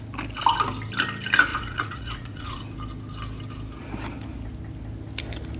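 Close-miked wet mouth sounds after a sip of water: swallowing and lip smacks with dripping-like clicks through the first couple of seconds, then a few soft clicks near the end.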